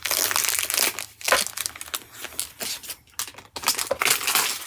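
Foil trading-card booster pack wrapper crinkling as it is torn open, in irregular crackly bursts with a sharp loud crackle about one and a half seconds in.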